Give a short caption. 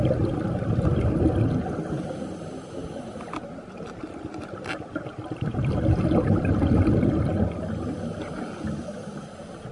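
Scuba diver's exhaled bubbles from an open-circuit regulator, recorded underwater.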